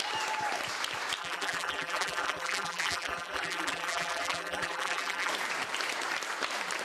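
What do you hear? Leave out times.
Audience applauding steadily, a dense patter of many hands clapping, with voices mixed in.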